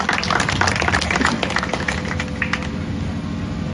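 Scattered hand clapping, irregular claps thinning out and dying away about three seconds in, over a faint steady hum.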